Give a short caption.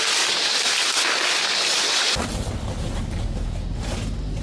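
Dense rustling and crackling of dry plant material.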